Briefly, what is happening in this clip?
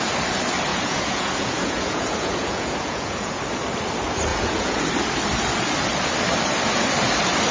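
Water of a shallow spring-fed stream rushing and splashing over rocks and pebbles in a steady wash.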